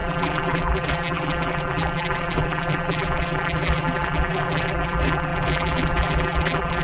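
Steady hiss with a low hum underneath: the background noise of an old film soundtrack between narrated lines, with a single faint click about two and a half seconds in.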